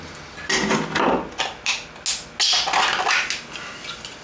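3D-printed plastic rods being pushed and twisted into tight-fitting holes in a 3D-printed plastic mold: a quick series of sharp plastic clicks and short scrapes over the first three seconds or so.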